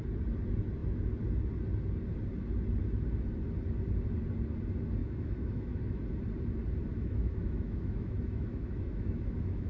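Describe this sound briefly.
Steady low road and tyre rumble inside a Tesla electric car's cabin while it drives.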